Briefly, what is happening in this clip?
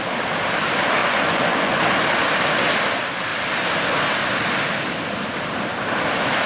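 Fountain Geyser erupting.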